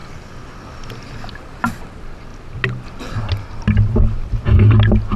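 Water lapping and splashing against a waterproof camera held at the surface, with a few sharp knocks on the housing. It grows busier and louder in the second half.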